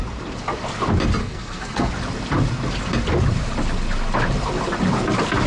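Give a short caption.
Choppy wind waves slapping against the hull of a small aluminium boat, irregular knocks and splashes over a low rumble, with wind buffeting the microphone.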